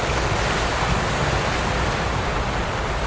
頭城鎮龜山里, Yilan County - Sitting on the rocks
Sitting on the rocks, Rocks and waves, Sound of the waves, Very hot weather
Zoom H6+ Rode NT4
Yilan County, Taiwan, 29 July